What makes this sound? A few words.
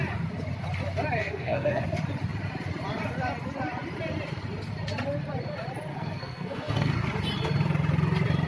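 street crowd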